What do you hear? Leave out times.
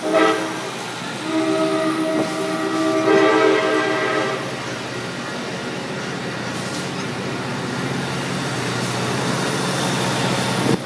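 Amtrak Pacific Surfliner train departing.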